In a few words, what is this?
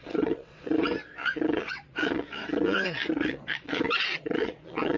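pig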